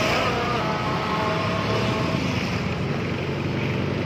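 Motor scooter engines running close by: a steady engine rumble mixed with street traffic noise.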